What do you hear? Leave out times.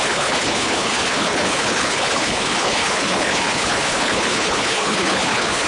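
Harsh noise from a live turntable-and-mixer noise set: a loud, dense wall of static-like noise.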